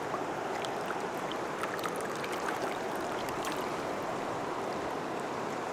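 Gunnison River current rushing steadily past close to the water's surface, with a few light ticks of water.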